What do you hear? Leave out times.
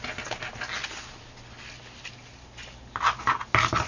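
Painted sheets of old book paper being picked up, handled and laid down on a table: intermittent paper rustling and scraping with a few light taps.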